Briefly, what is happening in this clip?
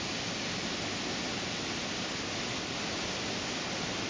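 Steady rushing of the Trümmelbach Falls, a glacier-fed waterfall pouring through a narrow rock gorge.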